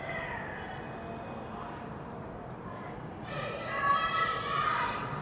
Moabit, Berlin, Germany - Penalty Shootout screams, Champions League final, Bayern Munich v Chelsea
Fans caught up in the atmosphere of the match while watching it on TV a couple of buildings distant. Obviously Bayern supporters, it all goes wrong when Chelsea win (maybe around 4'20" in). Even the soundscape sounds disappointed. Some of the longer gaps between events have been edited, so it's not quite real time.
19 May 2012